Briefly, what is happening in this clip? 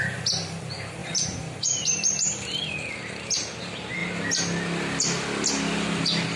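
Caged Horsfield's bush lark (branjangan) singing continuously: sharp high chirps, trills and down-slurred whistles.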